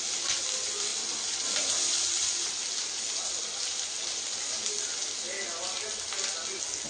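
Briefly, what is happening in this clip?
Chopped onions and green chillies sizzling in hot oil in a frying pan, a steady hiss, with a couple of light clicks.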